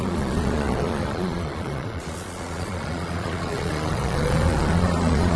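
Heavy diesel engine running steadily, its low hum drifting slightly up and down in pitch.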